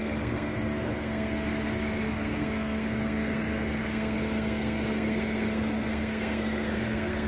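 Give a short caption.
Pressure washer running steadily: the pump motor hums under the hiss of the water jet striking floor tiles.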